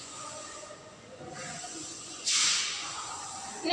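Cloth duster wiping chalk off a chalkboard: faint rubbing with one louder swish a little under two and a half seconds in.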